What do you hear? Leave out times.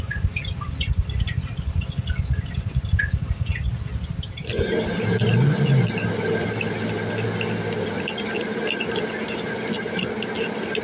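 Kitten eating wet cat food: faint, wet clicks and smacks of licking and chewing, scattered irregularly over a low background hum.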